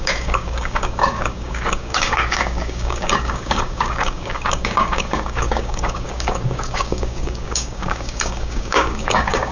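Close-miked eating sounds: chewing spicy steamed scallop, with scallop shells clicking and scraping against each other and against a glass baking dish in irregular short knocks.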